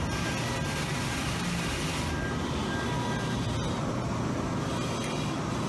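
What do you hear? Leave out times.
Automatic pipe-welding system running on a pipe joint: the welding arc hisses and crackles over a steady, loud mechanical drone from the firing-line machinery.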